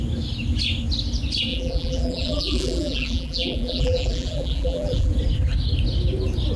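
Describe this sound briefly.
Small birds chirping rapidly and repeatedly, with a pigeon cooing in low, rising and falling calls several times, over a faint steady low rumble.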